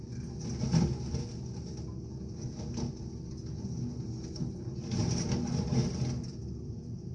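An excavator's engine running steadily while its bucket knocks and crunches through the wreckage of an old speedboat and demolition debris. There are sharp knocks about a second and three seconds in, and a longer stretch of crunching a little past the middle.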